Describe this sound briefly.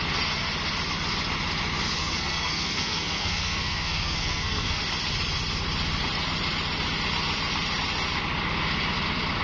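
Homemade circular sawbench driven by a stationary engine, running steadily under load while its blade rips a coconut palm log into planks. The engine's low pulsing runs under the hiss and whine of the blade cutting.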